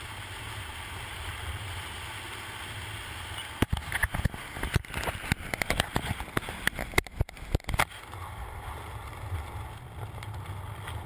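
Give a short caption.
Rushing wind of skydiving freefall blasting over a body-mounted camera, a steady roar with a low rumble.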